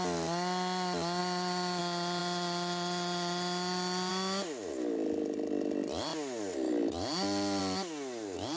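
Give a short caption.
Ported Echo CS-4910 two-stroke chainsaw with a 20-inch bar and 8-pin rim sprocket cutting through a large oak round at full throttle.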